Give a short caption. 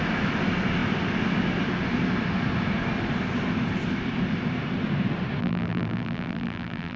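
Passenger train hauled by steam tank locomotive 64 419 passing by.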